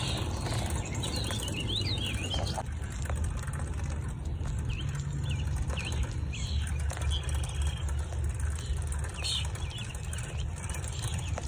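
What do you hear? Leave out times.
Wind blowing across the microphone as a steady low rumble, with many short bird chirps throughout.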